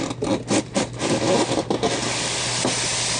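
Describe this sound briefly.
Cardboard box being worked up off a tight styrofoam packing block: repeated irregular scraping and rubbing of cardboard on foam.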